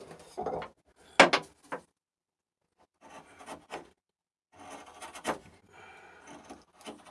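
Hand chisel paring and scraping wood inside a small notch cut in a birch rail, a run of short scraping strokes. A sharper wooden knock comes about a second in.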